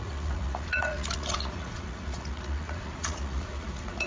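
Goat trotters dropped into water in an aluminium pressure cooker: wet splashes and plops, with a glass bowl clinking against the cooker a few times, the sharpest knock a little past three seconds, over a low steady hum.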